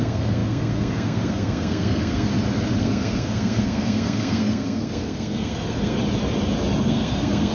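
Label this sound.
jet engine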